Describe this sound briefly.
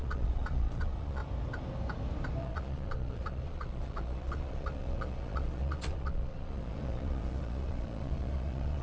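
A Freightliner semi-truck's diesel engine running steadily, heard from the cab.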